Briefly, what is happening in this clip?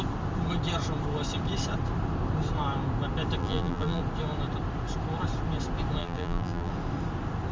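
Car cabin noise while driving at highway speed: a steady low road and engine rumble, with a voice talking at times over it.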